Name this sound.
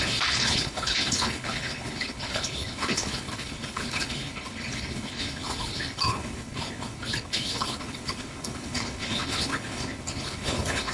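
clicks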